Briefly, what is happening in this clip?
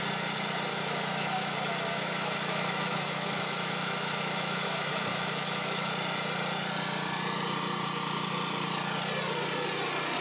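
Steady drone of fire trucks' diesel engines running.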